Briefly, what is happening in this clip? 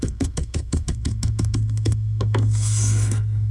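Stiff paintbrush dabbing and stabbing acrylic paint through a card stencil onto a plaster road surface.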